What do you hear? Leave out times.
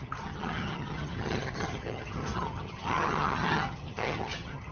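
Dogs vocalizing as they play, a Chihuahua and a puppy.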